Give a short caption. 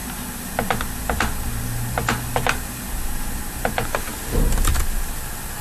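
Scattered sharp clicks of a computer mouse, some in quick pairs, as parts are picked and placed in a schematic program, over a low room hum.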